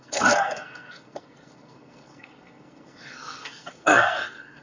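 Two short, breathy bursts of a person's breath or throat noise, one just after the start and a louder one about four seconds in, with a softer breath just before the second.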